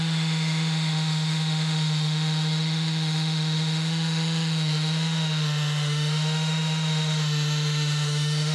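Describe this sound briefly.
Chainsaw cutting through a downed pine log at full throttle. Its engine pitch dips and recovers under load.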